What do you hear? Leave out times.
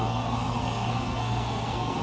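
Death metal band playing live through a PA: a loud, dense wall of distorted guitars and bass over drums, with growled vocals on top.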